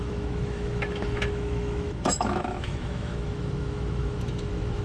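Light metallic clinks of a hand tool on a new tie rod end's castle nut as it is lined up with the cotter-pin hole, with one louder, ringing clink about two seconds in, over a steady hum.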